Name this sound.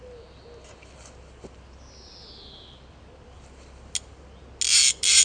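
fishing reel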